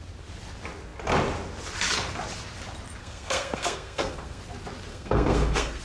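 A door opening and shutting: a string of knocks and clunks over a few seconds, the loudest and heaviest near the end.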